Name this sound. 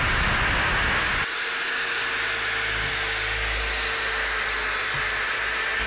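power tool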